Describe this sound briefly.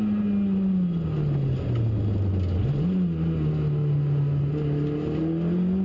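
Peugeot 205 Rallye Group A's four-cylinder engine heard from inside the stripped cabin, driven hard at racing speed.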